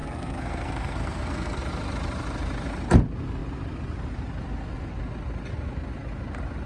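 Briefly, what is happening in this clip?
BMW 220d's 2.0-litre four-cylinder diesel idling steadily.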